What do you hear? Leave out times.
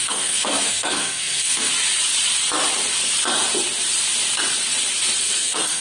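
Diced meat sizzling in hot oil in a wok over a gas flame while it is stirred, the spatula clicking and scraping against the pan.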